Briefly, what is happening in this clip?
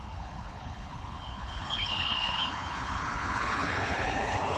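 Small birds chirping in short repeated phrases.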